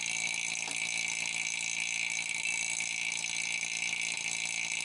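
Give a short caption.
Electric vacuum pump running steadily: a hum with a strong high whine. It is pulling vacuum on a chamber to degas silicone rubber.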